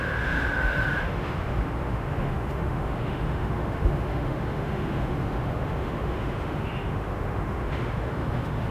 Frogs calling, Sony ECM-MS907, Sony Hi-MD MZ-RH1